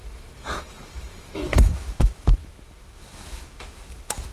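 Three dull thumps in quick succession about two seconds in, with a light click near the end.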